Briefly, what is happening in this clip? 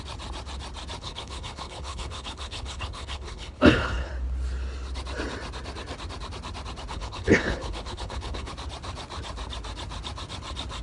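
Ragwort hand-drill spindle spun back and forth between the palms on a clematis hearth board, the wood grinding against wood in rapid, even rubbing strokes while drilling for a friction-fire ember. The rubbing breaks off a few times with a short sharp knock before resuming.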